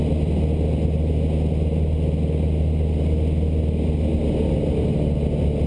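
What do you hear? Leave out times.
Cessna 152's Lycoming O-235 four-cylinder engine and propeller running steadily in flight, a constant loud drone heard from inside the cabin.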